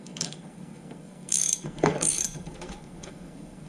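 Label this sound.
ratchet wrench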